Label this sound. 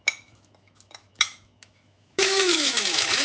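spice grinder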